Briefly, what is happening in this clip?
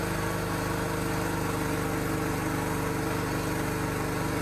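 The 13-horsepower engine of a high-pressure sewer jetter running steadily, driving the pump.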